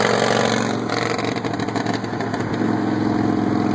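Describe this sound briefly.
Big Dog chopper's V-twin engine running alongside at highway speed, heard from inside a car cab with road and wind noise.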